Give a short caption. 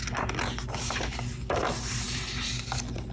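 Page of a hardcover picture book being turned by hand.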